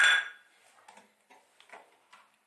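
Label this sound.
spoon and pot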